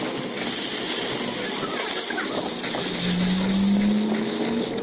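Stick welding arc crackling and sizzling steadily while welding the steel tube of a truck's cracked rear axle housing; the arc cuts off near the end. A low hum rises slowly in pitch under it in the second half.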